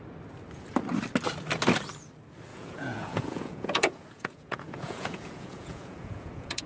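Fishing gear being handled: several short clicks and brief whirring rattles, over a steady background rush.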